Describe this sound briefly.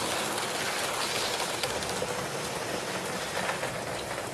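HO scale model train running along the track.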